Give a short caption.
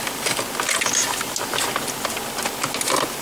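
Scattered sharp plastic clicks and rattles, in small clusters, as a steering-column clock spring is handled and worked loose and its connector unplugged.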